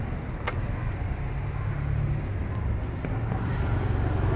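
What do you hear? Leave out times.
Steady low rumble of motor vehicles, engine and traffic noise.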